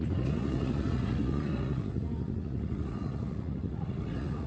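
Motorcycle engine running steadily under way, with a continuous low rumble of engine and wind noise.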